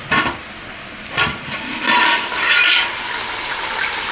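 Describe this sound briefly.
Metal lid and spoon clanking against a large aluminium cooking pot, about seven sharp clanks with a brief metallic ring on two of them, over a steady hiss of chicken simmering in its own juices.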